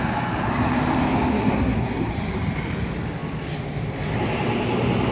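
Steady running of a large vehicle's engine close by, a continuous rumble with a faint steady hum.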